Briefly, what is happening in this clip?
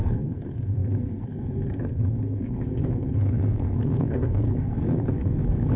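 Steady low rumble of road and wind noise on a handlebar-mounted camera on a moving bicycle, with a few sharp rattles.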